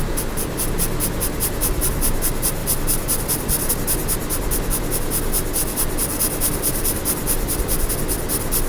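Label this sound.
pencil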